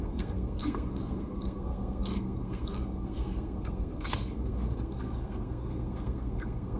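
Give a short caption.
Close-miked chewing of a soft bread sandwich filled with spicy red pepper tuna, with many small wet mouth clicks.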